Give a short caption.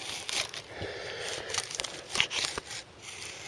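Knife blade scoring into birch bark on a standing tree.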